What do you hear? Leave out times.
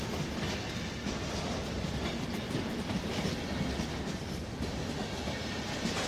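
Passenger coaches rolling past close by.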